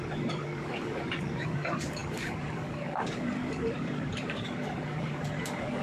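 Small clicks and taps of hands and tools working on the stopped wood planer's steel rollers, one sharper tap a little past halfway, over a steady low hum.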